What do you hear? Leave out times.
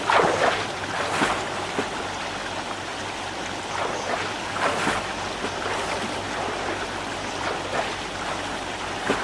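Water splashing as a person swims and wades through a river.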